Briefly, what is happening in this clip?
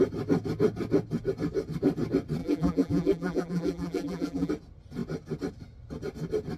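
Small folding saw blade sawing across a wooden stick in quick, even back-and-forth strokes, cutting the angled notch.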